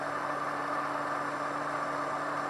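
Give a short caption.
Tribest Dynapro commercial vacuum blender's 2.5 hp motor running steadily at high speed, blending melon into a smoothie in a jar sealed under vacuum. It starts abruptly.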